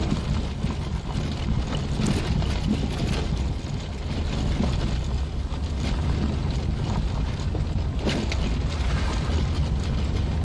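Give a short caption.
Peugeot 205 1.6 petrol four-cylinder engine pulling the car along a rough gravel road, heard from inside the cabin, with steady low tyre rumble and occasional knocks and rattles from the bumpy surface.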